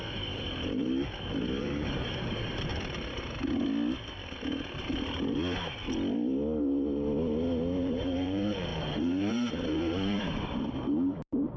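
Dirt bike engine revving up and down over and over, its pitch climbing and dropping as the throttle is worked along the trail. The sound cuts out for an instant near the end.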